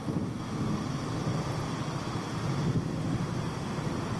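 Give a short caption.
Thunder in one long rolling peal, rumbling and crackling over steady rain.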